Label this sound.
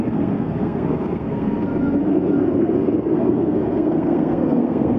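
roller coaster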